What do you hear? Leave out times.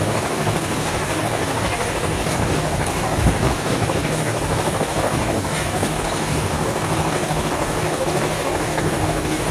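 Iron ore crushing plant running: crusher, conveyors and screen make a loud continuous rattling din over a steady low hum.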